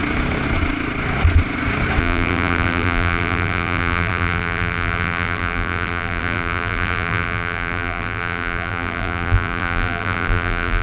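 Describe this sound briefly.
An off-road vehicle running along a rocky dirt trail.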